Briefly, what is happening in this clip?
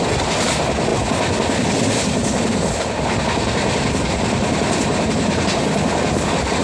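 Train running at speed, heard from on board.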